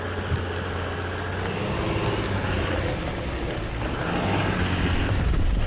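Toyota LandCruiser 300 Series with its twin-turbo V6 diesel running steadily as it crawls over rough dirt track, with scattered knocks and rattles from the ground. A heavier thump comes about five and a half seconds in.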